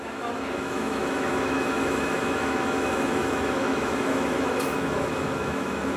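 Steady hum of laboratory equipment running, several constant tones over an even hiss, fading in over the first second.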